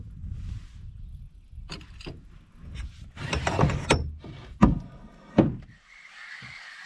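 Wind buffeting the microphone in a canoe, with a series of knocks and two sharp thumps about five seconds in. After that the rumble drops away to a steady hiss.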